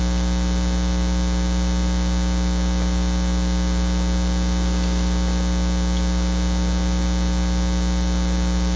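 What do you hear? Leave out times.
Steady electrical mains hum with a stack of overtones, unchanging throughout; no other sound stands out.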